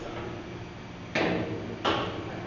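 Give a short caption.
Boots stepping down a metal spiral staircase: about seven evenly paced footfalls, each a sharp clank with a short ring, over a low steady hum.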